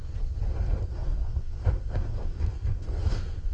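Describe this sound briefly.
Wind buffeting the microphone of a head-mounted action camera while skiing downhill, a heavy low rumble, with skis swishing and scraping through the snow in irregular turns.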